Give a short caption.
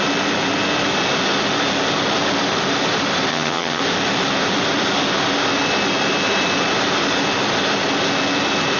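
Aerospatiale helicopter in cruise flight, heard from inside the cabin: the turbine and rotor make a loud, steady drone with a thin high tone above it.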